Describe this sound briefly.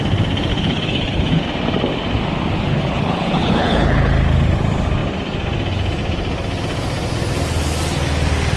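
Street traffic: motor vehicles running close by.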